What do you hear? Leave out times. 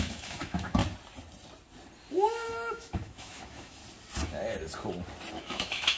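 Hands rummaging in a cardboard box: cardboard flaps and packing material rustling, with scattered knocks and clatters as items are shifted.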